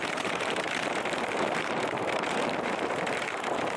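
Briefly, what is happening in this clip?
Steady wind rush on the microphone of a camera riding along on a bicycle, mixed with tyre and road noise.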